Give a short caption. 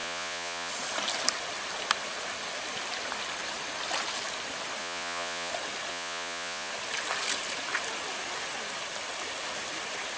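Shallow mountain creek running over rocks and gravel riffles: a steady rushing of water.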